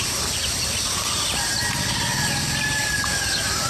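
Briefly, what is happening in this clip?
Rural outdoor background with roosters crowing in the distance and a short run of high chirps.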